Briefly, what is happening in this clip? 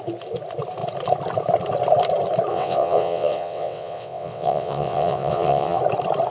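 Underwater sound picked up through a camera's housing during a scuba dive.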